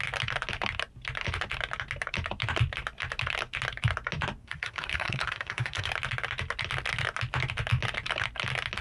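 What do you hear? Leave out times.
Dareu EK75 Pro gasket-mount mechanical keyboard, with Dareu Sky V3 linear switches and PBT double-shot keycaps, typed on fast with both hands.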